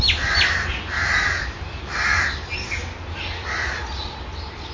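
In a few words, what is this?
crow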